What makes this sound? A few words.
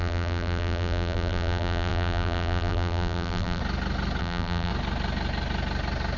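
tractor engine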